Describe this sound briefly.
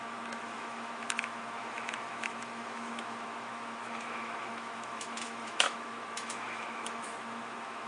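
Steady hum and hiss of room tone, with a few short, sharp clicks scattered through it.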